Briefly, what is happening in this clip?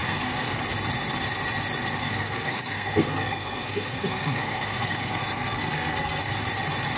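1940s Sheldon engine lathe running steadily while a parting tool cuts off an aluminium piece, the cut giving a continuous high-pitched squeal over the machine's hum.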